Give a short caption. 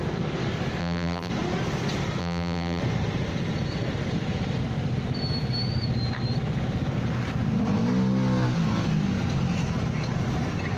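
Steady street-traffic noise from motor scooters and cars, with a heavy low rumble throughout.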